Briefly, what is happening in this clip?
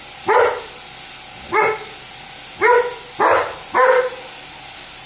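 German Shepherd barking.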